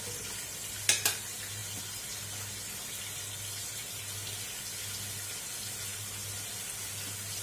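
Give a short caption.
Sautéed spices and aromatics frying in oil in a steel pot, giving a steady sizzle under a low hum.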